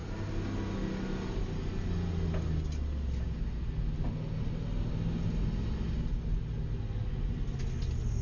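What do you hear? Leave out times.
Nissan 240SX drift car's engine heard from inside its stripped, caged cabin, running at low revs while the car rolls slowly.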